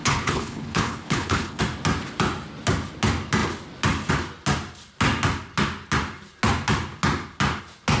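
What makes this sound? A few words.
basketball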